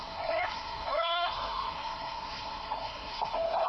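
Hens calling: a few short, drawn-out calls in the first second and a half, then a louder cluster of clucking calls near the end.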